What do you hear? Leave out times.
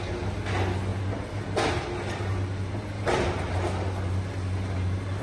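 Komatsu hydraulic excavator's diesel engine running steadily under load.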